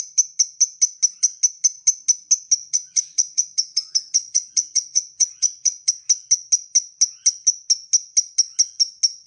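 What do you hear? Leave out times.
Fischer's lovebird giving a long, unbroken ngekek: a rapid, evenly spaced run of shrill chattering notes.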